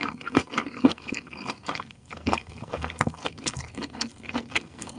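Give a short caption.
Close-miked eating of pork-belly kimchi stew.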